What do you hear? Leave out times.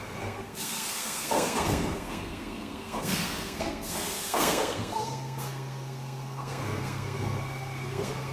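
Haas CNC mill starting its program cycle: two washes of hiss from coolant spraying inside the enclosure.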